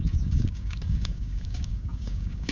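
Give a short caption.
Aluminium cooking pot handled and tipped on a muddy bank: clinks and rattles with water sloshing inside, in three bursts.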